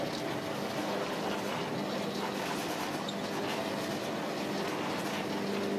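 Electric pastry-sheet and wrapper-making machine running steadily: a motor hum over an even mechanical clatter from its rollers and conveyor belt.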